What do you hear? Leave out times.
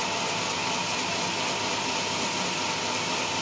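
Band sawmill cutting lengthwise through a coconut trunk.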